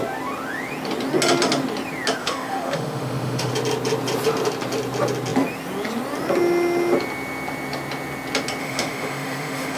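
Darwin RepRap 3D printer's stepper motors whining as the axes move, the pitch sweeping up and down as they speed up and slow down. Several sharp clicks sound along the way.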